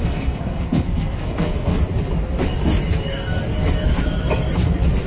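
Passenger train running over a railway bridge, heard from an open coach door: a steady low rumble of wheels on rails with sharp clicks and knocks at irregular moments.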